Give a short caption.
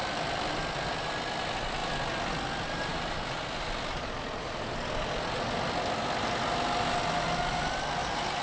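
Fendt 724 Vario tractor and trailed Grimme SE 150-60 potato harvester at work.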